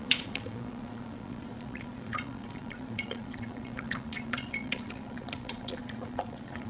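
Olive oil pouring from a glass bottle into a plastic blender jar: faint, irregular little splashes and ticks, the sharpest about a third of a second in, over a steady low hum.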